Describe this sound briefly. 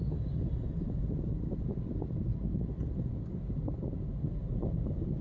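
Steady low rumble of a car's engine and tyres heard from inside the cabin while crawling in dense traffic.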